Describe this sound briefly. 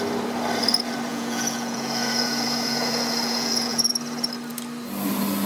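Metal lathe turning a steel part: the motor and spindle hum steadily while the cutting tool peels off chips, with a high, thin cutting squeal that starts and stops again and again.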